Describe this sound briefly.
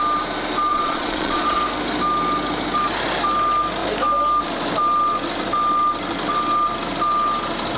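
Toyota forklift's reversing alarm beeping steadily as the forklift backs up carrying a heavy load.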